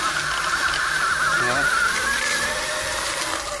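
Electric mountainboard's 36-volt motor whining steadily under load as it climbs a dirt slope at very low speed. The pitch wavers, and the whine fades near the end as the board reaches level ground.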